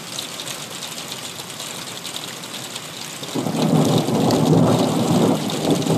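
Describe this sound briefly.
Rain falling steadily.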